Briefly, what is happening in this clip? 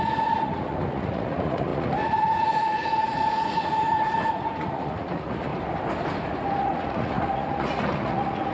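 Narrow-gauge steam locomotive's whistle blowing for a level crossing: two long, steady blasts on one note.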